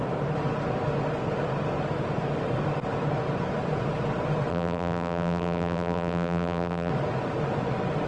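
Room ventilation unit running with a steady, even hum that does not change.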